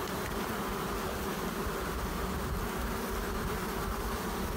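Steady hum of a honey bee colony buzzing around an opened hive and a lifted brood frame.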